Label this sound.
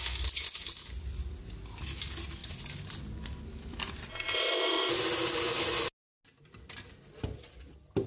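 cooking pot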